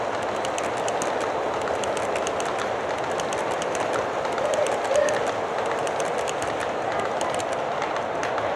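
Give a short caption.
O scale model passenger train rolling past on the layout's track: a steady rolling rumble of the cars' wheels, with a rapid run of small clicks as the wheels cross the rail joints.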